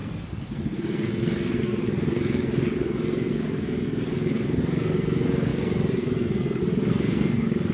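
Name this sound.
engine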